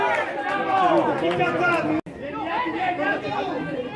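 Several men's voices shouting and talking over one another, cut off abruptly just over two seconds in, with more overlapping voices straight after.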